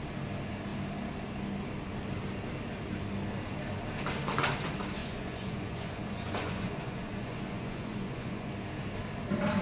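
Steady low rumble of a commercial kitchen's gas burners and extraction. A stainless steel sauté pan of spaghetti scrapes and clanks on the burner grate as it is tossed about four and a half seconds in, with another knock about two seconds later and a third near the end.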